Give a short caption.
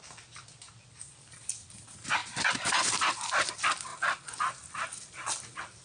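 Footsteps crunching on a twig- and needle-strewn forest path as a walker comes up close.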